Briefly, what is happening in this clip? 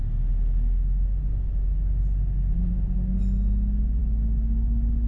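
London bus in motion: a constant low rumble of engine and road.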